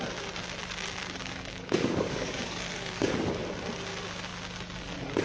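Fireworks display: firework shells bursting with sharp bangs about one and a half seconds in and again a second later, then a quick run of bangs near the end, with continuous crackle and hiss between.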